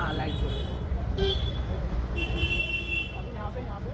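Steady rumble of street traffic and background voices, broken by several short, high-pitched toots, the longest near the end.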